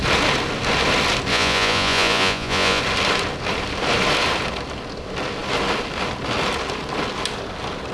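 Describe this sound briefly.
Torrential thunderstorm downpour, a dense steady rush of heavy rain.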